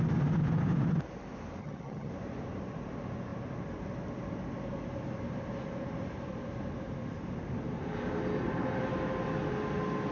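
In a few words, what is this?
freight train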